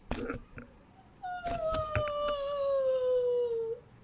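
A sharp knock, then a long howl: one held note that slides slowly down in pitch for over two seconds, with a few clicks near its start.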